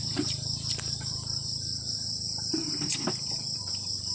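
Crickets chirping in a continuous high, finely pulsing trill, with a few short clicks over it, the loudest about three seconds in.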